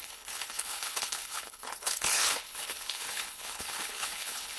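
Plastic bubble wrap crinkling and rustling as hands pull it off a figure, loudest about two seconds in.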